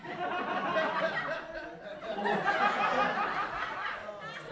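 A man laughing, in two long stretches with a short break about two seconds in.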